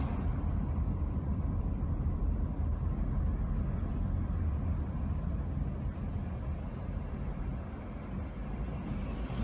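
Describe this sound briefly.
Steady low rumble of a car driving slowly through town, engine and tyre noise heard from inside the cabin.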